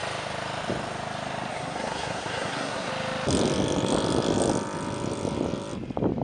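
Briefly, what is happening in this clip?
A 150cc go-kart buggy's engine idles steadily.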